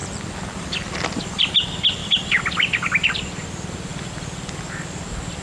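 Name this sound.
bird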